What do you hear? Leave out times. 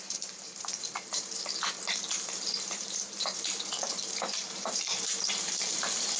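Whole fish frying in hot mustard oil in a wok: a steady sizzle with frequent sharp crackles and spits, as a wooden spatula nudges and turns the fish.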